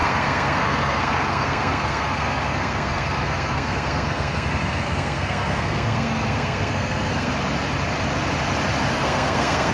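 Steady low rumble of distant road traffic, an even noise with no sudden events.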